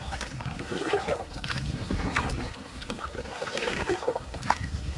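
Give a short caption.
Paddling an Old Town Pack canoe on calm water: scattered small drips, splashes and taps from the paddle and hull, faint overall.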